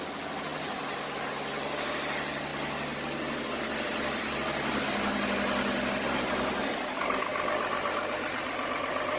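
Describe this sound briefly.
A 5.9-litre Cummins inline-six turbodiesel running on a test stand during its break-in run, its speed shifting up and down several times.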